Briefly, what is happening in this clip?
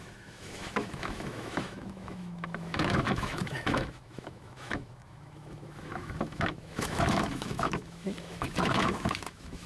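Intermittent knocks, bumps and rustles of fishing gear handled aboard a kayak.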